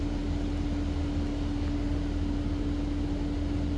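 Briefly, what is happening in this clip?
Inside the cabin of a New Flyer C40LFR natural-gas transit bus: the engine and drivetrain drone steadily, with a constant hum tone over a low rumble that does not rise or fall.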